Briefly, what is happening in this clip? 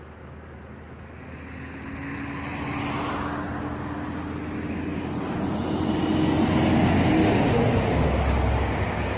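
Road traffic.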